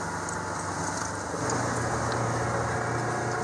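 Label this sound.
UTV engine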